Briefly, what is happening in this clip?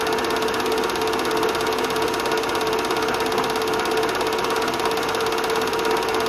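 A film projector running: a steady mechanical whirring with a constant hum that does not change.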